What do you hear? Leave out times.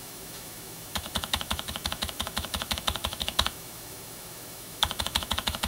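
Typing sound test on a mechanical keyboard fitted with lubed frankenswitches: Kailh BOX Silent Pink housings with BOX Cream stems, in an aluminium plate with a tape mod, under ABS keycaps. A couple of single key clicks.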